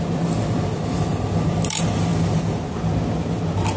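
Handling noise from hands working a wig's strands: a sharp click about two seconds in, with fainter clicks at the start and near the end, over a low steady hum.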